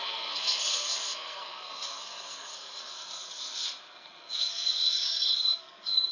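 Model railway wagons rolling past on curved track, their wheels making gritty rubbing bursts and a thin high squeal on the rails about four and a half and five and a half seconds in. Underneath runs the steady drone of the Class 66 diesel sound from the locomotive's decoder speaker.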